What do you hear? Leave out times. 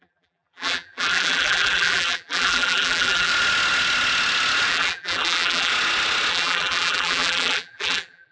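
14.4-volt cordless drill boring pilot holes with a 1/8-inch bit.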